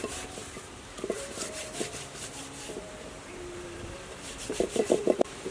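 Rasping scrapes of a whole salted fish being descaled with the rim of a small bowl, in a string of strokes that ends in a loud run of about six quick scrapes near the end.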